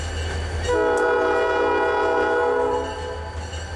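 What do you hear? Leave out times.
A freight train of autorack cars rolling past, a steady rush of wheel and rail noise.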